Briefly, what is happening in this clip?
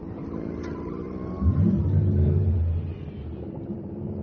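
Fuel-injected Ford 5.0 V8 in a drift truck revving.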